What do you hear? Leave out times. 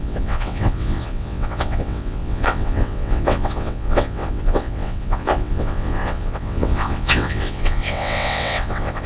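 Close-miked chewing of cheesy masala pav, soft stuffed bread rolls, with many wet mouth clicks and smacks.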